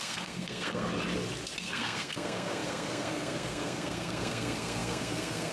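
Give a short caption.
Food sizzling as it fries in a pan of hot oil.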